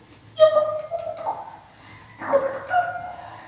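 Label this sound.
dog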